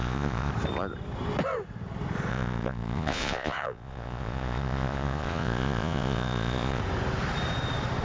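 Motorcycle running at low speed in slow, dense traffic, a steady low engine hum under a haze of wind and road noise. Brief falling sweeps in pitch come about a second in and again around three and a half seconds in.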